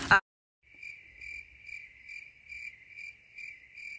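Cricket chirping in an even, steady pulse of about three chirps a second, starting about a second in.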